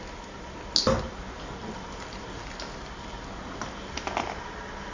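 A single sharp knock about a second in, then a wire whisk stirring wet chocolate cake batter in a ceramic bowl, squishing and clicking against the bowl's sides near the end.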